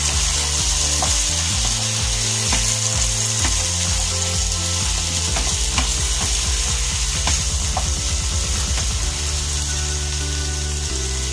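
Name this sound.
frying food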